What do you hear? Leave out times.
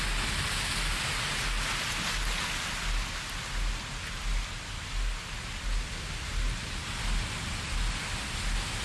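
Ambient relaxation soundtrack.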